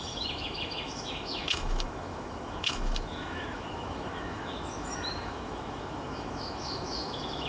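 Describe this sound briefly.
Birds calling and chirping against a steady outdoor background.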